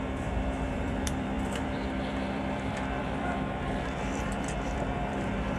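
A steady low background hum with a couple of faint clicks about one and a half seconds in.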